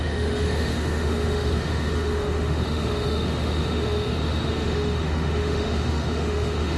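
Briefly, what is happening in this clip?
Window-type air conditioner running while it is charged with refrigerant: a steady low compressor and fan hum.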